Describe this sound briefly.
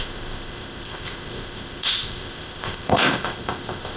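Small desk sounds from someone studying in a quiet room.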